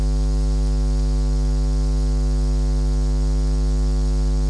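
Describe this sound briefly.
Steady electrical mains hum: a low, unchanging buzz with many evenly spaced overtones, over a faint hiss.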